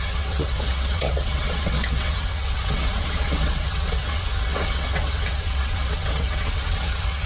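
Water and oil sizzling gently in a stainless steel wok of soybean sprouts and onion over low heat, a steady soft hiss. Two sharp clicks come about a second and two seconds in.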